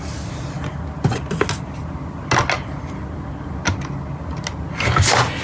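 Clicks and taps of clear plastic cutting plates and a small cutting die being handled and set down on a manual die-cutting machine's platform, with a louder clatter about five seconds in.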